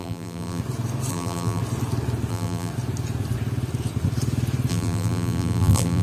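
A small engine running with a low, fast-pulsing hum that sets in about half a second in and grows louder toward the end. A single sharp click comes near the end.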